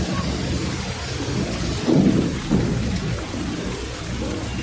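Steady rain falling with thunder rumbling underneath; the rumble swells about two seconds in.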